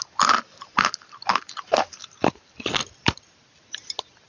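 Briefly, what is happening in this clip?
Close-miked biting and chewing of a crisp, crunchy snack.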